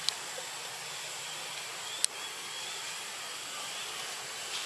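Forest ambience: an even hiss with a thin, steady high whine, broken by two sharp clicks, a small one just after the start and a louder one a little past two seconds in.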